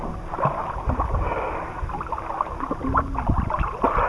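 Seawater sloshing and gurgling against a waterproof camera held at the surface, with uneven low thumps as small waves and wind hit the microphone.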